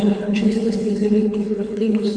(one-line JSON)
{"title": "chamber cistern, wine cellar, Maribor - words, echo", "date": "2014-10-10 11:40:00", "latitude": "46.56", "longitude": "15.65", "altitude": "274", "timezone": "Europe/Ljubljana"}